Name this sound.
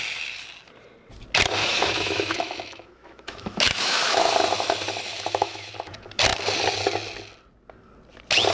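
drill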